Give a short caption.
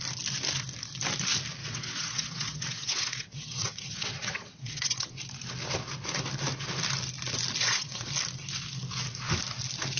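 Brittle flakes of dry shaved soap crunching and crackling as a hand squeezes and stirs a heap of them: a dense, continuous run of small crisp cracks, over a faint steady low hum.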